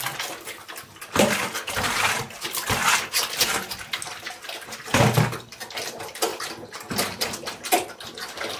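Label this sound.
pigs eating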